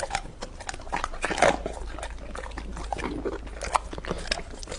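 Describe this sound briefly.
Dog eating raw chicken.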